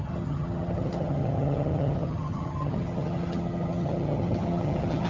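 Truck's diesel engine running under load as the truck pulls away, heard from inside the cab, with a brief dip in the engine note about two seconds in.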